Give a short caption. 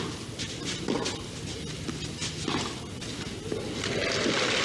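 Tennis rally.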